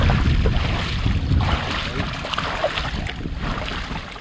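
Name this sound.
water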